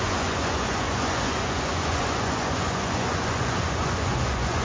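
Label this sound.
firecrackers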